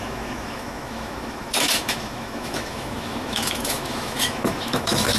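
Scattered clicks and clinks of small parts from a dismantled CRT monitor being handled, in a few short bursts with quiet between; the densest cluster comes near the end.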